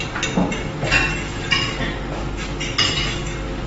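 Spoon clinking against the side of a bowl while stirring, a series of light, irregularly spaced clinks.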